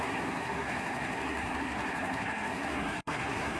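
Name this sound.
tractor engine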